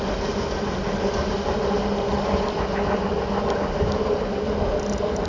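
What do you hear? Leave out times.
Small British-built Winson steam locomotive hauling two carriages past: a steady hiss of steam mixed with the clatter of wheels on the rails, easing off as the train moves away.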